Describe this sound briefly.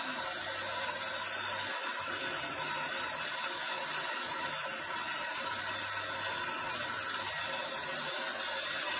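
Motor-driven spindle with a small rotary grinding bit running steadily while onyx marble is held against it and ground, giving a continuous, even machine-and-grinding noise.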